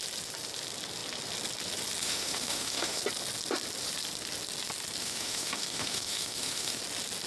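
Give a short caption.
Pork belly sizzling on a hot grill pan: a steady frying hiss with scattered small pops and crackles.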